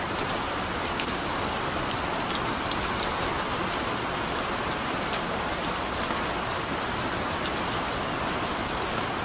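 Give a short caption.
Steady gentle rain, with scattered sharper drop ticks here and there.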